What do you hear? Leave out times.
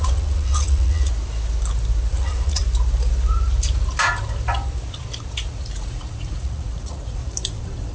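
Close chewing and mouth sounds of people eating fish curry by hand, with scattered small clicks and taps.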